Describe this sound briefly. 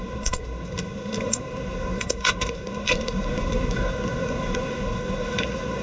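Hands working wires and small tools (pliers) on a metal equipment lid.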